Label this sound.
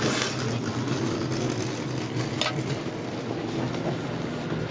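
motor vehicle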